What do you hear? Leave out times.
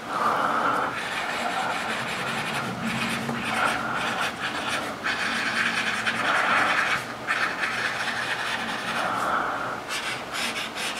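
A drawing tip scratching and rubbing on paper in short, uneven strokes as small circles are drawn and shaded.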